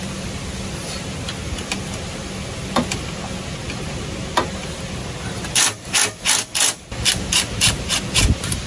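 Cordless power ratchet run in a string of short trigger bursts, about three a second and quickening near the end, loosening a 10 mm nut on a cooler line fitting. Before the bursts there are a couple of single clicks.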